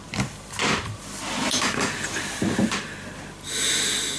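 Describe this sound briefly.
Handling noise from a book or papers: several soft knocks and rustles.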